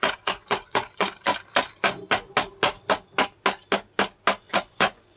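A hand tapping repeatedly on the bottom of an upturned stainless-steel lunch box, about twenty sharp metallic knocks at roughly four a second for about five seconds. The tapping loosens a set milk cake so that it drops out of the tin.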